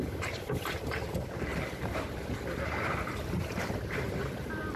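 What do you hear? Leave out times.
Background chatter of people talking off-mic over a low, steady rumble, with a few sharp knocks.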